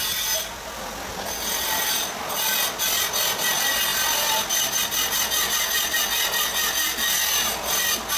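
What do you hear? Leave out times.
Handheld angle grinder running and cutting, a steady high whine.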